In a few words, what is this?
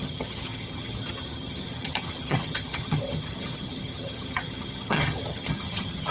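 wood impact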